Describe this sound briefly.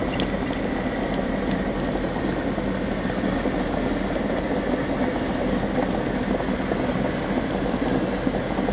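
HO scale model trolley running along its track, a steady mechanical whir of its small motor and wheels on the rails heard from on board.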